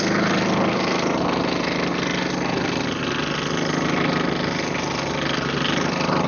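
Walk-behind double-drum vibratory roller with a 10 HP self-start engine, running steadily as the roller travels over the soil. The sound changes abruptly near the end.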